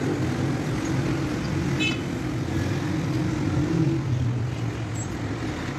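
Steady low rumble of motor traffic going by, with no speech.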